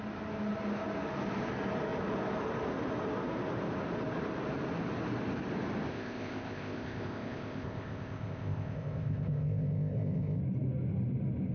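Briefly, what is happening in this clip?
Train noise: a loud, steady rush of wheels running on rails.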